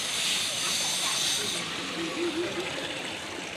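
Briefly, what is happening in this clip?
Water pouring from a carved stone spout, splashing over a hand and into a stone channel.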